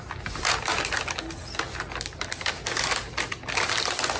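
Sheet of sticky drawer liner being handled and unrolled from its roll, its plastic crackling in quick, irregular clicks.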